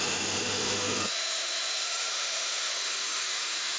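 Table saw blade ripping a plywood blank, steady and loud with a low motor hum under the cutting noise. About a second in the sound changes abruptly: the hum drops away, leaving a steady high hiss with a faint whine.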